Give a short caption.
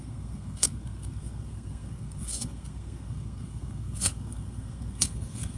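Fingers squishing and kneading translucent glitter slime, with about six sharp little clicking pops of air pockets in the slime.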